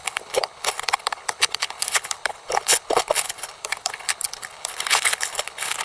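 Dry fallen leaves and twigs crackling and rustling as a shovel and hands work through the leaf litter, in irregular crisp crackles that stop shortly before the end.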